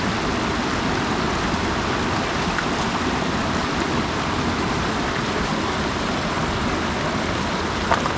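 Steady rushing of river water flowing over rocks, with one brief faint tap near the end.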